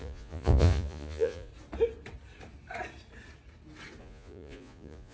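A football being kicked about on artificial turf: one loud thud of the ball about half a second in, then a few lighter knocks.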